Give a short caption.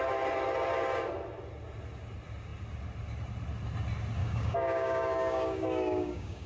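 Amtrak GE P42DC diesel locomotives leading a passenger train past.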